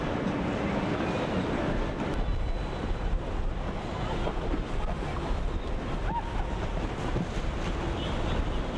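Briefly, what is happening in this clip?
Loud, steady rumbling rush of wind and water noise from a boat underway on the river, with no clear engine tone.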